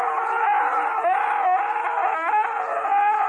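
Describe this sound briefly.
An adult Siberian husky and a husky puppy howling together: long, wavering howls that slide up and down in pitch.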